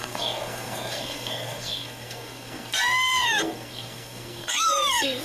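Newborn kitten, eyes still closed, mewing twice: a high call that rises and falls, then a shorter one about a second and a half later.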